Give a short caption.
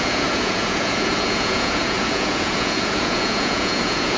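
Air-conditioning plant machinery running steadily: a constant rush of noise with a thin high whine over it.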